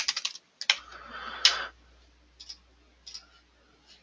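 Computer keyboard typing: a quick run of keystrokes in the first half-second, then a few single clicks spread through the rest.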